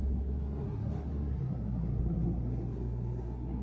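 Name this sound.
vehicle engine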